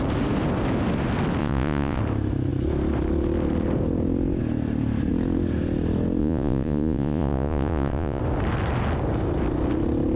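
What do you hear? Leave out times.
Motocross bike engine revving hard, its pitch rising and falling again and again as the rider works the throttle around the track.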